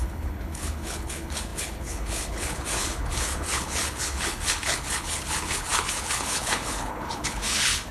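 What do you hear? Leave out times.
Sandpaper rubbed back and forth by hand on an alternator rotor shaft, scrubbing off old glue where the slip-ring sleeve seats.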